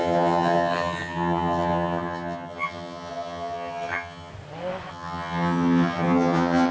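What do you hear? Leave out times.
Ford Escort Mk1 rally car's engine revving hard on a gravel stage, its pitch climbing and falling again and again through gear changes.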